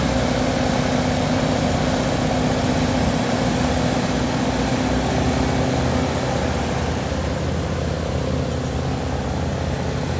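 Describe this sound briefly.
Bomag cold planer milling the asphalt off the road: its heavy diesel engine and cutting drum running steadily, with a thin high whine over a deep drone.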